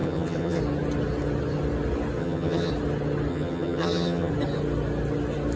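Cat chewing dry kibble, faint scattered crunching clicks, over a steady low mechanical hum.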